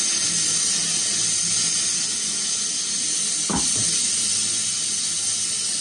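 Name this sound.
hiss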